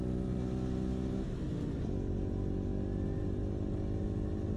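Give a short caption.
Vespa PX 150's single-cylinder two-stroke engine running through a DRC Victory racing exhaust while accelerating through the gears.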